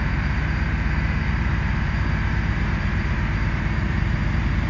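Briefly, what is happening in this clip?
Steady, unchanging drone of running processing-plant machinery: a low hum with a thin high whine above it.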